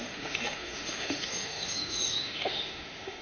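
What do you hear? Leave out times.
Songbirds singing and calling.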